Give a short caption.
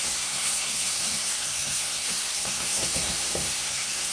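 Cassava leaves stir-frying in plenty of hot oil: a steady sizzle, with a spatula scraping and knocking in the pan now and then.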